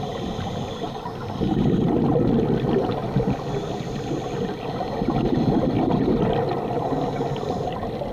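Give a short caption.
Scuba diver breathing through a regulator underwater.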